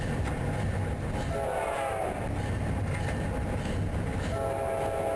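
Passenger train running with a steady rumble of its wheels on the rails, while the EMD F40 locomotive's horn sounds twice: a blast about one and a half seconds in and a longer one near the end.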